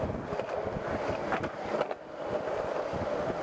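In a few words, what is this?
skateboard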